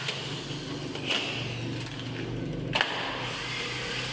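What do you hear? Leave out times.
A motor vehicle engine running steadily on the street outside, with several sharp clicks and knocks from hands working on the aluminium door frame.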